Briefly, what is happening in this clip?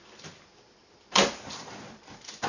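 Tape and cardboard on the top of a large shipping box being worked open by hand: irregular scratchy scraping and rustling strokes.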